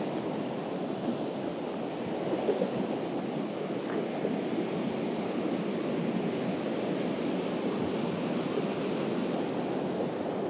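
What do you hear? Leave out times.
Mountain stream water rushing steadily, with a few faint clicks and knocks here and there.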